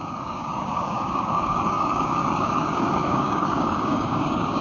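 Torch flame burning steadily as it chars a wooden post, the surface-charring of shou sugi ban wood preserving; it fades in over the first second and holds as an even rushing noise.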